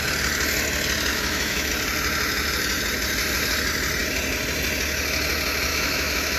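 Flatbed tow truck's engine running steadily at idle while its winch draws a pickup backwards up the tilted deck.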